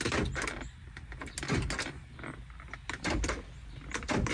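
Ford Mustang power door lock actuators clunking several times as lock and unlock are pressed on the newly programmed key-fob remotes, a sign that each remote now works the locks.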